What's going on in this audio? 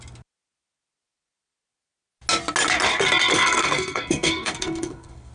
Sound effects > Objects / House appliances
Several takes of cans being knocked over / falling.